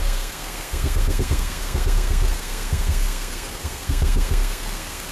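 Small bird pecking at a hanging seed feeder, heard as several clusters of quick, dull taps and knocks carried through the feeder's frame.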